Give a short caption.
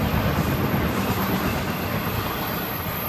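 Florida East Coast Railway freight train passing.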